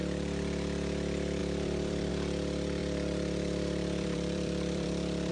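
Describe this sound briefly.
Small engine-driven water pump running steadily, pumping floodwater out of flooded basements. Voices are faint in the background.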